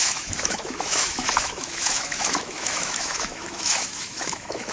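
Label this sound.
footsteps in water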